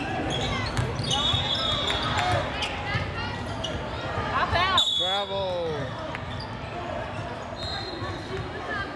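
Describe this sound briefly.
Basketball game on a hardwood gym floor: the ball bouncing as it is dribbled, with short high squeaks of sneakers on the court, all echoing in a large hall over spectators' voices.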